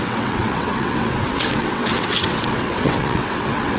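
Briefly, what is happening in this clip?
Banana pith sarees being handled and turned over by hand: cloth rustling, with a few short sharp crackles.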